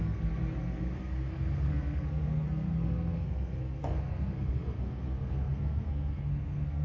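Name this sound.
engine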